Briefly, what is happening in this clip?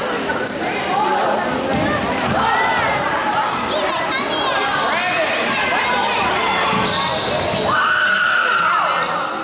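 A basketball dribbled on a hardwood gym floor during play, with players' and spectators' voices and shouts going on throughout, reverberating in a large gymnasium.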